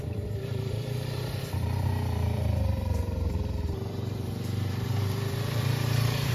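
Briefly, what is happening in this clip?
Motorcycle engine running as the bike is ridden slowly, its note shifting up and down a few times with the throttle.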